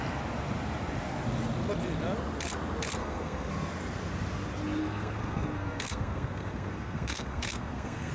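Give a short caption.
Roadside traffic noise over a steady low engine hum.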